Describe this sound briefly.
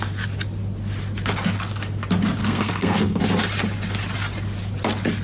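Pieces of cardstock and patterned paper being handled and slid across a craft mat: scattered rustling and light scrapes.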